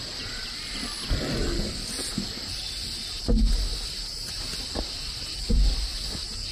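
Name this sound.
wood chopping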